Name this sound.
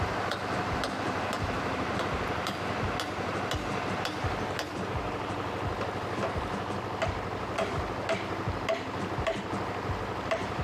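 hammer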